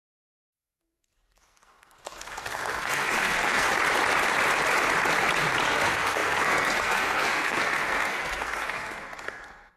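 An audience applauding with steady, dense clapping that fades in after a moment of silence and fades out shortly before the end.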